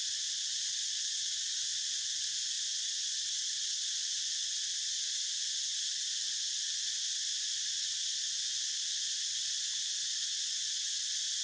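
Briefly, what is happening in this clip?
Steady, unbroken high-pitched drone of an insect chorus.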